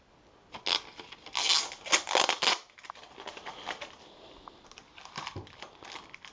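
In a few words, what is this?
plastic wrapping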